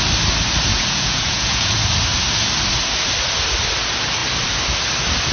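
Strong wind buffeting the microphone: a steady low rumble with a broad hiss over it, and a brief low thump near the end.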